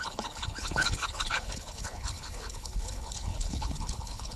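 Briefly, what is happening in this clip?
Podenco canario hounds panting and sniffing as they work their noses into a rock pile, with faint scuffs and clicks over a low rumble that swells and fades.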